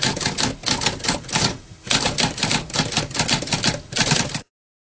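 Typewriter typing: a quick run of key strikes, several a second, with a brief pause about two seconds in. It cuts off suddenly near the end.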